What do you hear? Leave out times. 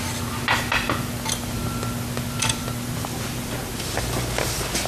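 Irregular metallic clinks and light knocks as the steel bar of a cam bearing installation tool, with a cam bearing and centering cone on it, is fed and slid through the cam bore of a cast-iron engine block. Some clinks ring briefly.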